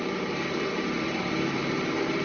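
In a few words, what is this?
drill press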